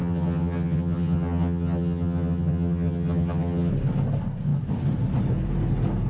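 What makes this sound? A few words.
tractor engine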